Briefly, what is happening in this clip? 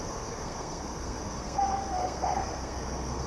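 Insects chirring steadily in a high, even band.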